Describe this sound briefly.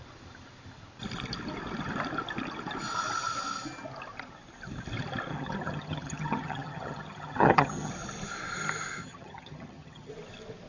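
Scuba diver breathing through a regulator underwater: a hissing draw on the air.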